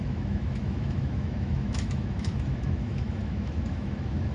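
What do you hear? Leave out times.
A few faint clicks as pallet forks are fitted by hand onto the quick-detach of a remote-control CAT 297D2 skid steer, over a steady low hum.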